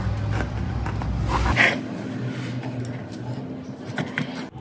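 Kitchen knife cutting through a soft bread sandwich down onto a wooden chopping board: faint, with one short, louder knock about two seconds in and a few small clicks near the end.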